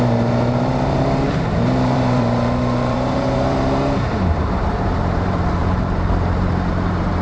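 Motorcycle engine pulling away and accelerating, its pitch rising, then dropping at an upshift about one and a half seconds in, rising again and dropping at a second upshift after about four seconds, then running steadily at cruising speed. Wind rushing over the microphone throughout.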